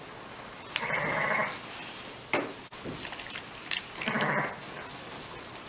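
A sheep bleating twice, once about a second in and again just after the midpoint, with a couple of short clicks between the calls.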